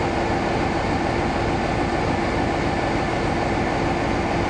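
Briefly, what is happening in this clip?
Class 45 diesel-electric locomotive's Sulzer 12LDA28 twin-bank diesel engine idling steadily while the locomotive stands at the platform.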